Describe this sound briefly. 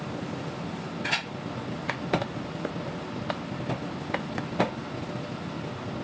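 Kitchen work: scattered, irregular knocks and clinks of utensils and dishes over a steady background hum.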